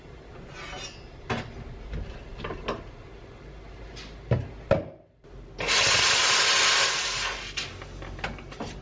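Clicks and knocks of a portafilter being taken off and handled at a La Marzocco GS3 espresso machine, with one sharp knock about four and a half seconds in. Then a loud hiss of about a second and a half as the steam wand is purged into a cloth before steaming milk.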